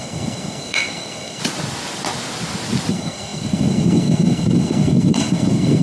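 Four short, sharp clicks, the loudest about a second in, the next two close behind it and the last near the end, over a low rumbling noise that builds through the second half.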